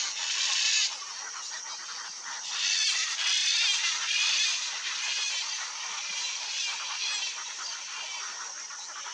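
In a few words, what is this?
macaw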